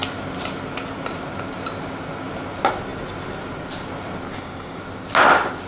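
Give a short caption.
Light clinks and a sharp tap of a glass mixing bowl against a metal mesh sieve as dry flour mixture is tipped in.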